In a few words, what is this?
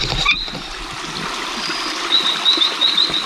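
animal call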